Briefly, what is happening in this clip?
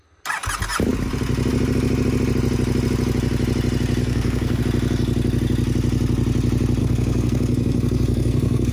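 KTM 1290 Super Adventure R V-twin idling in neutral through a Wings slip-on exhaust with a homemade cat delete.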